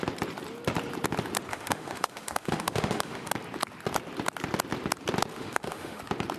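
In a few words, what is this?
applause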